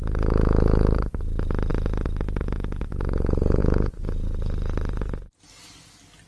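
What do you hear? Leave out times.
A domestic cat purring loudly.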